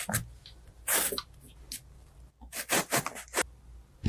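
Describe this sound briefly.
Hands handling moulded kinetic sand: soft taps, crumbly rustles and rubbing as a sand band is fitted around the shape and sand discs are pressed in and lifted out.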